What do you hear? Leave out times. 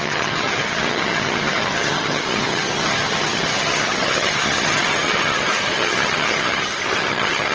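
Long freight train rolling past: the steady noise of steel wheels on the rails, with a high squeal running through it and now and then a sharp click.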